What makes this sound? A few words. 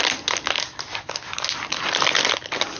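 cellophane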